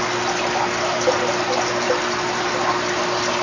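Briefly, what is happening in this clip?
Aquarium water trickling and splashing steadily, as from the filter return into the tank.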